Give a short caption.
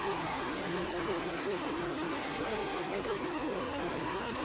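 Avro Vulcan delta-wing bomber in a low display pass, its four Olympus turbojets loud and steady overhead.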